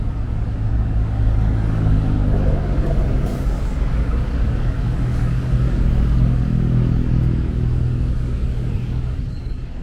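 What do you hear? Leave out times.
Road traffic noise.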